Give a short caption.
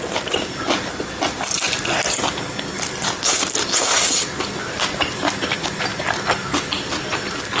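Mouth sounds of eating chow mein noodles: steady wet chewing with many quick smacks and clicks, and several short slurps scattered through.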